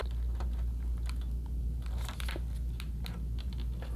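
Scattered light clicks, taps and plastic crinkling from hands handling a backlight tester's probe leads on a plastic diffuser sheet, over a steady low hum.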